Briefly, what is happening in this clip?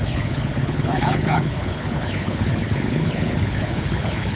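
Street traffic: vehicle engines running steadily close by, under scattered voices of people calling out.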